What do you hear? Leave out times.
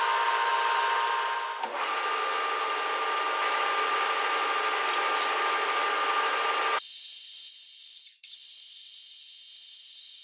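Metal lathe running with a steady whine from its motor and gearing while a drill held in the tailstock drill chuck bores into the centre of the spinning bar.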